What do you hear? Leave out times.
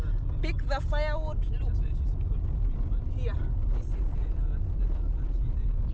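Inside a moving car: a steady low rumble of engine and tyre noise while driving on an unpaved road, with people's voices talking at several points.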